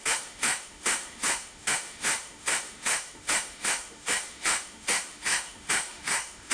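Air-operated double-diaphragm pump running, each stroke a knock with a sharp puff of exhaust air, about two and a half strokes a second in an even rhythm. It is stripping the leftover crude palm oil that the ship's main pumps can no longer draw from the cargo tank.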